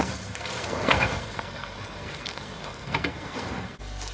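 Mahindra Thar's petrol engine running at low revs as the SUV crawls over a dry dirt slope, with three sharp knocks or crunches. Near the end the sound cuts to a louder, deeper engine rumble.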